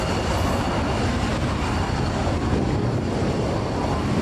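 F-16 fighter jet's engine running as the aircraft rolls along the runway: a steady, loud, even rush of noise.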